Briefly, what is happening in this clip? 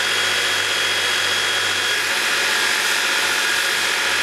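A steady low hum.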